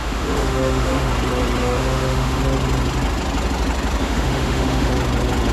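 A vehicle engine idling steadily: a low rumble with an even hum over it.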